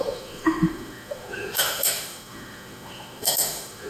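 Computer mouse button clicks: two quick pairs of sharp clicks about a second and a half apart, over near silence.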